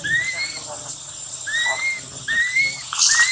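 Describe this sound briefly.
Newborn macaque crying.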